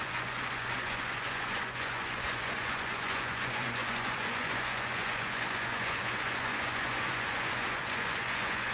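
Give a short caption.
Electric hair clippers running with a steady low buzz, over a constant hiss.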